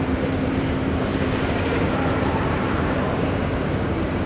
ambient sounds in the Hofburg courtyard